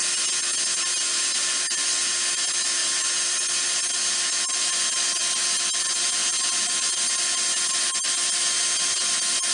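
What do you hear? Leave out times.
Electric drill with a 5 mm wood bit running at a steady high speed, boring a hole through a lacquered kitchen drawer front. It is a hard bore.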